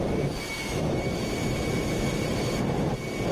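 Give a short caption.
Jet turbine engine of a jet-powered drag truck running with a loud roar and a high, wavering turbine whine.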